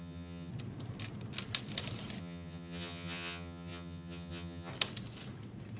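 Irregular light clicks and taps of drapery pins and rod carriers being hooked together and handled, the loudest click about four and a half seconds in.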